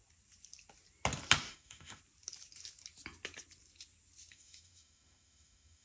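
Plastic paint squeeze bottles being handled and swapped with gloved hands: two sharp knocks about half a second in, then scattered crinkly crackles for a few seconds.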